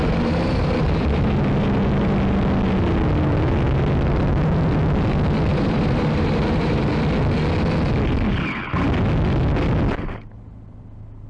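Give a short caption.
Syma X5C quadcopter's four small motors and propellers whining loudly right at its own onboard camera's microphone, the whine shifting in pitch as the drone manoeuvres.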